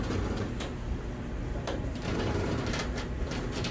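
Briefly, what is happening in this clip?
Low, steady room noise with a few scattered light clicks and knocks.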